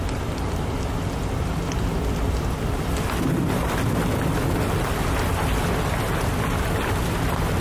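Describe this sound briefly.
Sleep-aid recording of heavy rain mixed with an electric fan: a steady hiss broken by thunder.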